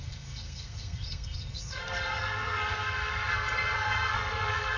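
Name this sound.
train horn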